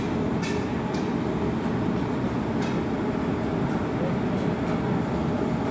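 ADK 100 HP four-pole electric motor running on a test bench: a loud, steady drone with no change in pitch. A few light clicks come in the first three seconds.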